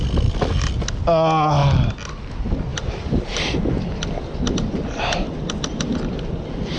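Wind noise on the microphone and low road rumble from a bicycle riding along, with scattered sharp clicks. About a second in, the rider lets out a short drawn-out vocal sound, and two short hissing puffs of breath follow later.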